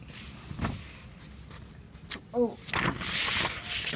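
Paper pages of a hardcover picture book being turned: a couple of soft taps, then a loud rustle and flap of the page about three seconds in. A brief hum-like voice sound comes just before the rustle.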